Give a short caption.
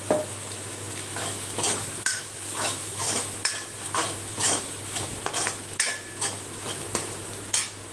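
Metal ladle scraping and knocking against a kadai while onions, curry leaves and spice powder are stir-fried in hot oil, over a steady sizzle.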